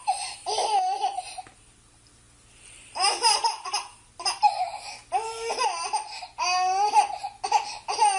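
A baby vocalizing in a string of short, high calls with a pause partway through, ending in one long rising-and-falling call.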